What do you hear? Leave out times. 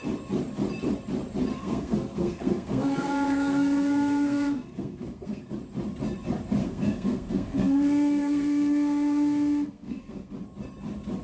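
Steam whistle of Norfolk & Western No. 475, a 4-8-0 steam locomotive, sounding the grade-crossing signal: two long blasts, a short one, and a final long one. Under and after the whistle the moving train keeps up a steady rhythmic chuffing and rumbling.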